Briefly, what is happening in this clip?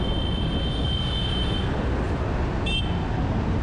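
Road vehicle and traffic noise: a loud, steady low rumble.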